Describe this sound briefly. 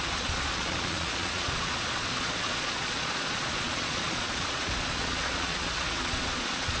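Small waterfall splashing steadily: a constant, even rush of falling water.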